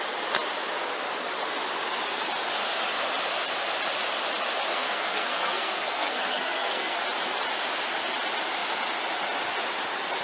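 Steady rushing of the Gravina torrent flowing through the rocky canyon floor, a constant even hiss of water. One brief sharp click sounds about half a second in.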